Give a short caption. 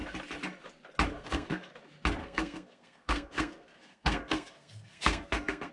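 Mountain-bike wheel with a freshly inflated folding tyre being handled against the floor.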